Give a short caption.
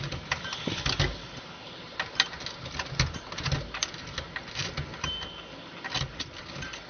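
Metal putty knife scraping and clicking in the gap of a door's window frame as it digs out old caulking, in quick irregular scrapes and ticks.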